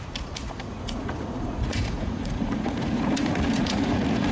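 A small wheeled craft rolling down an asphalt street toward the listener, a low rumble growing steadily louder, with scattered clicks and rattles.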